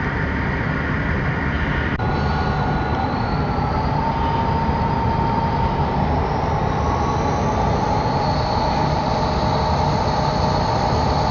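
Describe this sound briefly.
Model diesel locomotive running on an HO-scale layout.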